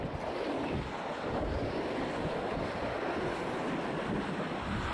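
Steady rush of water splashing along a stand-up paddleboard's nose and rails as it rides a wave, mixed with wind buffeting the microphone.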